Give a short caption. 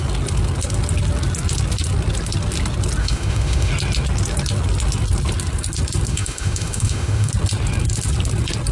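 Wood fire crackling: irregular sharp pops and snaps over a low, steady rumble.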